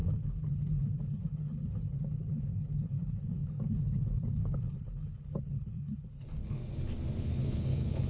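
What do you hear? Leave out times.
Volvo EC220 DL excavator's diesel engine running steadily.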